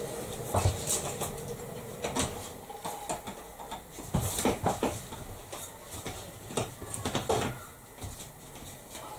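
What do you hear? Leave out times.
Scattered clicks and light knocks as a roller blind is handled and clipped into its brackets above a window.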